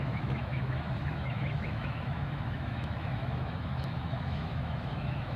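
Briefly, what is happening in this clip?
A steady low motor hum under a constant hiss.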